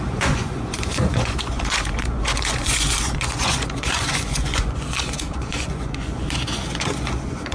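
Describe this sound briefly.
Clear plastic bag and a sheet of paper being handled: irregular crinkling and rustling with many sharp crackles.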